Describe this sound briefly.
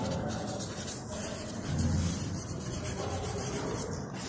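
Fingers rubbing across drawing paper, blending the charcoal shading of a portrait.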